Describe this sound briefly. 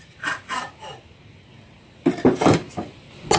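Wooden boards and blocks being handled and set down on a workbench: irregular knocks and scrapes.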